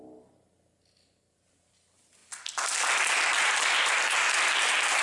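A grand piano's final chord dies away, followed by about two seconds of near silence. Then an audience breaks into applause, which starts about two and a half seconds in and runs on loud and steady.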